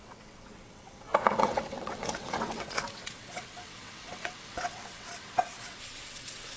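Chopped vegetables tipped into a skillet of hot melted butter, landing with a clatter and sizzle about a second in. A wooden spoon then stirs and knocks them around the pan over a light, building sizzle.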